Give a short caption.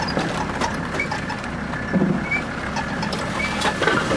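Car driving over a rough gravel forest track, heard from inside the cabin.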